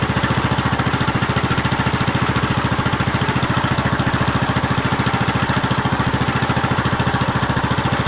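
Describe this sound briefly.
Small engine of a motorized outrigger fishing boat running steadily, a loud, even drone that doesn't change.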